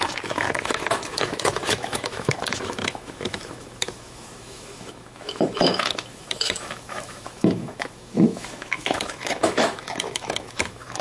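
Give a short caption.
Border Collie crunching and chewing hard dog treats.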